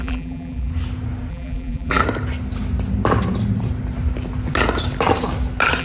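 Pickleball rally: paddles striking a plastic pickleball with sharp pops, about six hits spread through the exchange and coming quicker near the end.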